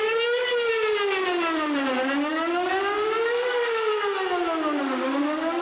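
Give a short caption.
Outdoor tornado warning siren wailing.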